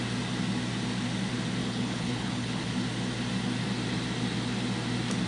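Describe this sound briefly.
Cooling fans of a homebuilt six-tube 3-500Z linear amplifier running steadily: an even rush of air over a low hum.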